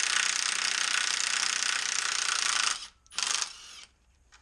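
Milwaukee cordless 3/8-inch impact wrench hammering on a nut to loosen it. It stops about three seconds in, gives one short second burst, and the motor hums briefly as it winds down.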